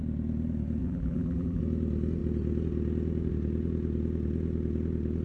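Suzuki GSX-R1000's inline-four engine idling steadily as it warms up on freshly fitted spark plugs, being checked for a misfire.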